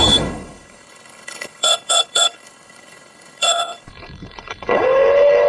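An electric model-plane motor whines steadily, then winds down in pitch and stops. A brushless speed controller beeps three short beeps and one longer one, its arming tones. Then, through the hiss of the FPV video link, the Easystar's NTM 35-36B 1400Kv brushless motor spins up and holds a steady whine.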